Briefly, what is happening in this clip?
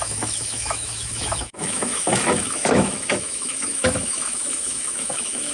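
Irregular knocks, taps and rustles of hands handling plastic flower pots, potting soil and plants, with pots set down on a bamboo rail, over a steady faint outdoor hiss.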